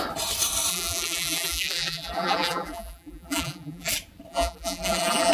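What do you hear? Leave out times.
Circle cutter's blade scratching through paper as it is swung round its centre pivot, in several faint scraping strokes.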